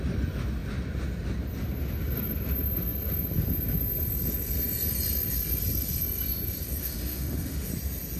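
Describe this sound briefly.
Freight train cars rolling past with a steady rumble of wheels on rail.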